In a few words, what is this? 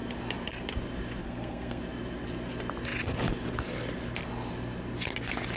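handling noise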